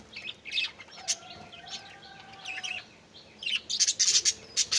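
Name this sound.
caged birds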